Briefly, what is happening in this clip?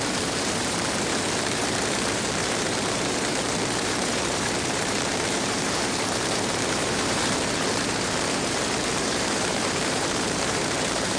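Steady, loud drone of a de Havilland DHC-2 Beaver floatplane's engine and propeller in cruise, heard from inside the cabin.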